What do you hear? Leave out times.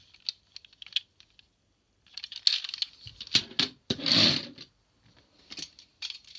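Plastic toy vehicles being handled: clicking and rattling plastic as they are turned in the hands and set down on a wooden floor. The sound comes in several short bursts with quiet gaps between them.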